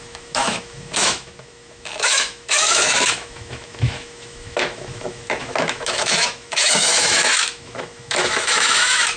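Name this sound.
impact driver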